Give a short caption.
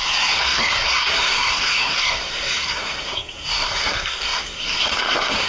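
Water lapping and splashing around a kayak while a hooked largemouth bass is played.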